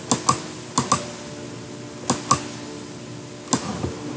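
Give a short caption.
Computer mouse button clicking, mostly in quick pairs of clicks.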